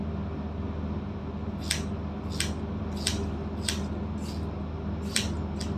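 Hair-cutting scissors snipping through hair: seven short snips starting about two seconds in, roughly one every two-thirds of a second, over a steady low hum.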